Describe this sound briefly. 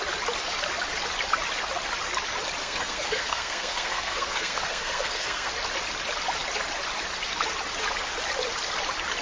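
A stream running steadily: a continuous rush of water with many small splashes and drips.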